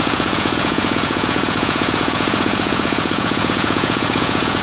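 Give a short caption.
Engine of a homemade circular sawmill running steadily with a rapid knocking beat as it drives the circular saw blade.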